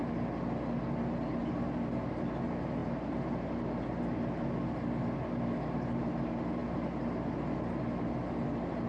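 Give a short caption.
Aquarium pump running, a steady mechanical hum with a constant low tone that does not change.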